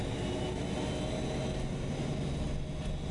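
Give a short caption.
City bus running slowly through streets, heard from on board: a steady low drone with a thin whine that rises and falls in pitch as the bus speeds up and slows.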